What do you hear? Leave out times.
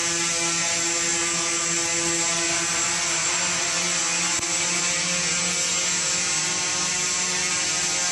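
Multirotor hexacopter's six motors and propellers humming steadily in hover, a dense buzz of several pitches that drift gently up and down as the motors adjust thrust, with a thin high whine over it.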